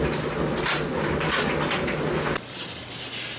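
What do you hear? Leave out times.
A few knocks and bumps from someone climbing up through a ceiling hatch into an attic, over a steady low hum.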